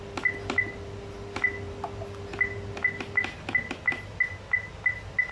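iRobot Roomba 805 control panel beeping as its clock-setting buttons are pressed: a short high beep with a click for each press, spaced unevenly at first, then coming quickly, about four or five a second, near the end as a button is pressed in quick succession.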